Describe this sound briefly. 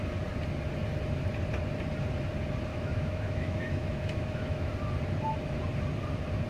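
Milling machine running steadily without cutting: a constant motor hum with a steady mid-pitched whine.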